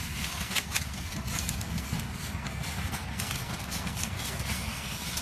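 An engine running steadily with a low rumble, with scattered crackles and rustles of dry corn leaves and stalks.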